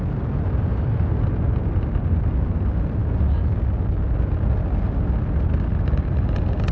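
Deep, steady rumble of a SpaceX Falcon 9 rocket's nine Merlin first-stage engines climbing after liftoff, heard at a distance from the launch. A brief burst of crackling comes about six and a half seconds in.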